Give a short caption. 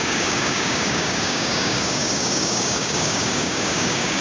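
Floodwater released through open dam spillway gates, rushing as loud, steady white water over rocks.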